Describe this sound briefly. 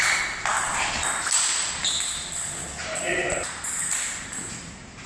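Table tennis ball clicking back and forth off the bats and the table in rallies, with short pauses between points, echoing in a large hall.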